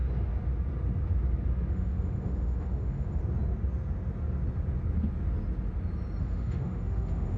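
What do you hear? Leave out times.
Running noise of a Metrolink commuter train heard from inside the moving coach: a steady low rumble of wheels on the rails.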